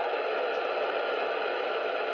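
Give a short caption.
CB radio receiver hissing with loud, steady static on an open channel, with no transmission coming through.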